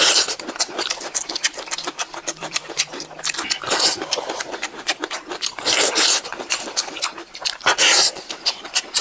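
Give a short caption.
Close-miked eating sounds: chewing and mouth smacking.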